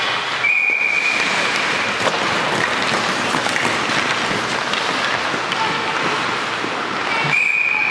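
Hockey practice din in an echoing ice rink: children's voices, sticks and pucks clacking, and skates on the ice. A steady high tone is held for about a second and a half near the start and again near the end.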